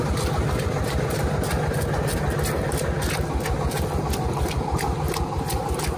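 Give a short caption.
Engine of a farm tractor-cart fitted with a stationary engine, running steadily with an even, rapid beat, with a few light clicks and rattles over it.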